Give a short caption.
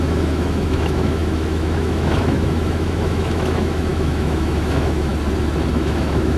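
Steady drone of a vehicle driving on a wet highway, heard from inside the cabin: engine and tyre noise with rain and windshield wipers.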